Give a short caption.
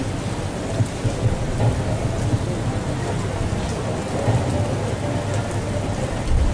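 Steady rain with several low rumbles of thunder, a thunderstorm heard through the scene.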